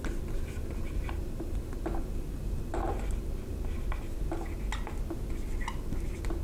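Dry-erase marker writing on a whiteboard: a run of short, irregular squeaks and scratches as the strokes are drawn.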